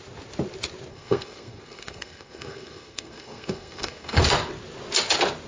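Scattered light taps and clicks of footsteps and camera handling while walking through a small indoor space, with a louder knock about four seconds in, followed quickly by a short run of sharp clicks.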